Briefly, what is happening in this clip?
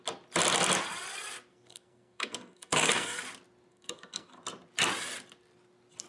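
Cordless drill with a screwdriver bit running in several short bursts.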